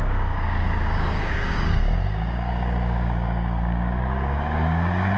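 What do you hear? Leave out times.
Seat Leon SC's 1.8 TSI four-cylinder turbo engine heard at the tailpipes through an exhaust with the pre-silencer removed, warm and driving under load. The note climbs as it accelerates and drops abruptly at each quick upshift of the 7-speed DSG, several times, over steady road and wind rush.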